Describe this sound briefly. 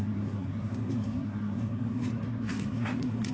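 Steady low machine hum holding one pitch, with a few light clicks and rustles scattered through it.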